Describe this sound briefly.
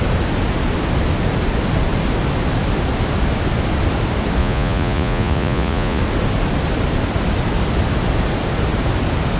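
Steady pink noise, an even hiss that does not change, laid as the background bed of a subliminal audio track.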